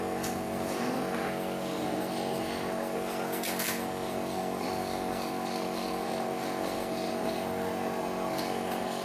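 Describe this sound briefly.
A steady mechanical hum made of many steady tones.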